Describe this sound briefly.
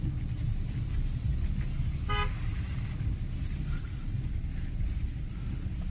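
Steady low rumble of a car on the move.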